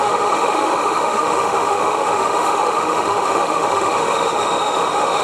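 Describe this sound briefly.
Steady hiss of the propane burner heating the hot tube of a 1905 Reid 15-horsepower two-cycle oilfield engine, with no firing beat from the engine itself.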